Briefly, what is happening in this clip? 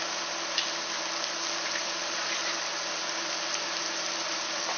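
Steady sizzle of asparagus, onion and garlic sautéing in a stainless steel pan, with a few sharp cracks of eggs being broken open.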